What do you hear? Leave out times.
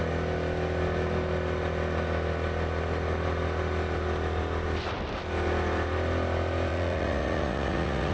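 ATV engine running steadily while being ridden.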